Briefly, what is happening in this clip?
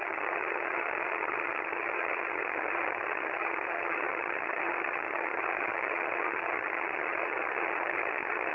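Steady, even hiss of band noise from an HF ham radio receiver on single sideband in the 40-metre band. It is squeezed into the narrow voice passband, with no station transmitting between overs.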